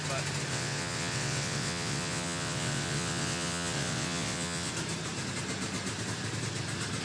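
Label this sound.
snowmobile engine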